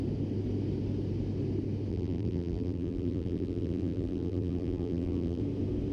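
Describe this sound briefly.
Floatplane's piston engine and propeller at high power through takeoff and climb, heard inside the cabin: a loud, steady drone.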